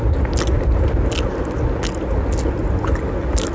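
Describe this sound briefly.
Close-miked chewing and eating: a steady run of small wet clicks and crunches from the mouth, over a low steady rumble.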